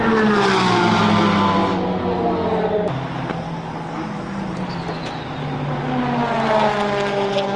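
Race cars going by at speed on the track, each engine note falling in pitch as it passes: one about half a second in, another from about six and a half seconds in.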